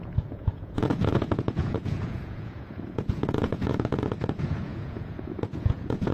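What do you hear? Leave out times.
Daytime fireworks.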